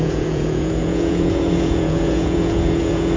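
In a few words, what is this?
jet ski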